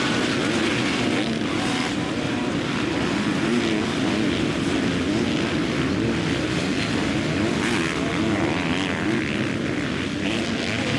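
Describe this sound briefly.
250 cc four-stroke motocross bikes racing, engines revving up and down continuously as they go round the track.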